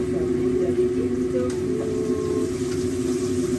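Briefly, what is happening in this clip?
A steady mechanical hum, with food sizzling in a wok as it is stir-fried and a few light spatula clicks.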